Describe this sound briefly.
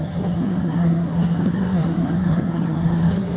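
Ride noise inside a MAN Lion's City Hybrid diesel-electric city bus on the move: a steady drivetrain hum over road and body noise.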